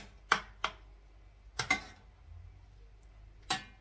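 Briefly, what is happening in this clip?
A metal slotted spoon clinking against the side of a stainless steel frying pan while stirring chicken and tomatoes: about seven sharp, ringing clinks, the first the loudest.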